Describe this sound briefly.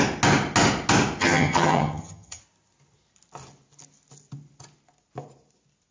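Mallet blows on a chisel chopping a mortise in white oak: two sharp strikes.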